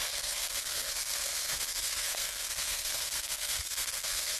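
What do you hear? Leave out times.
Mushrooms, carrots and thyme sizzling steadily in a stainless steel skillet as they are stirred with a spatula, with a few light taps and scrapes of the spatula against the pan.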